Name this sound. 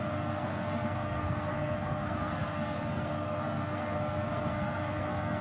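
tractor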